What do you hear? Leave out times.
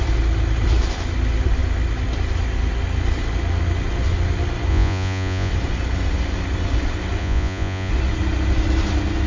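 Dennis Trident ALX400 double-decker bus under way, heard from the upper deck: a steady low engine and road rumble.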